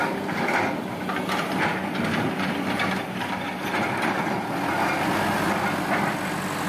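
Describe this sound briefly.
Diesel engine of a Kobelco SK200 hydraulic excavator running under load while its bucket tips sand and gravel into a dump truck's steel bed, with dense, irregular rattling and clattering of stones.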